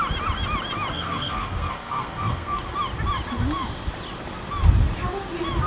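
A bird calling a long run of short, repeated, arched notes, about five a second, which grow fainter after about four seconds, over a low rumble.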